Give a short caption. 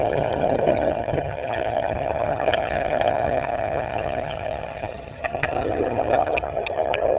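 Muffled underwater pool sound heard through a GoPro Hero3+'s waterproof housing.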